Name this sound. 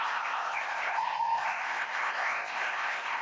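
audience applause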